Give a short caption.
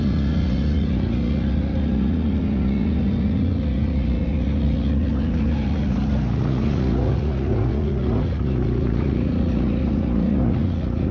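ATV engine running under throttle on a dirt trail, heard from the rider's seat.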